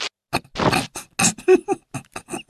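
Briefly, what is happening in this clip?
A man laughing: two breathy snorts of suppressed laughter.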